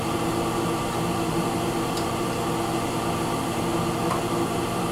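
Steady mechanical hum of a running motor, holding several fixed low tones, with two faint clicks about two and four seconds in.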